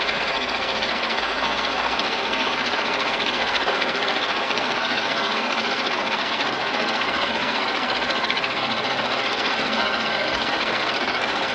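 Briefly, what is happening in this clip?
Universal milling machine running with an end mill cutting a step into a metal workpiece: a steady, dense machining noise.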